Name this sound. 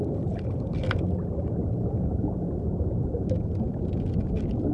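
underwater ambience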